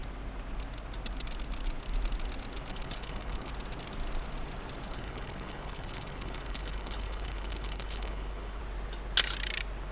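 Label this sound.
electric fan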